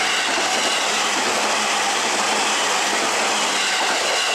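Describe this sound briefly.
Izuhakone Railway Sunzu Line electric train passing over the level crossing: a loud, steady rush of wheels on rail.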